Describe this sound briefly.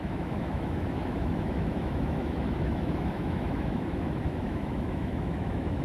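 Steady wash of breaking surf mixed with wind buffeting the microphone, heaviest in the low end.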